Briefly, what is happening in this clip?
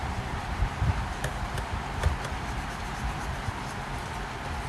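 Light, irregular clicks and taps of a stylus writing on a tablet screen, over a steady hiss and low rumble.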